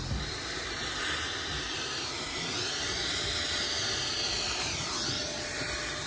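Vacuum cleaner running with a steady rushing hiss while vacuuming a car's interior; the pitch of its whine slowly rises and falls.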